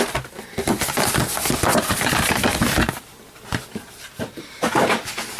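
Carded Hot Wheels blister packs, plastic bubbles on cardboard backers, rustling and clicking against each other as they are handled and flipped through, with a brief lull a little past the middle.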